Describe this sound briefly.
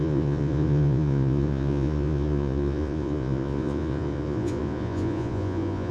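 Steady hum and drone of bakery machinery running.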